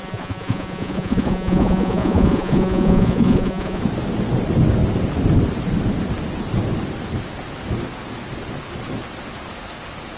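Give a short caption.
Heavy rain pouring, with a long rolling rumble of thunder. It swells up out of near silence.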